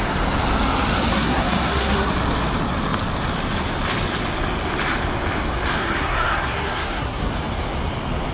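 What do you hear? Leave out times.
Boeing 787 Dreamliner's twin jet engines heard as the airliner climbs away after takeoff.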